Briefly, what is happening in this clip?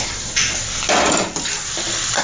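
Mashed boiled potato being stirred into fried spiced onion masala in a metal kadhai.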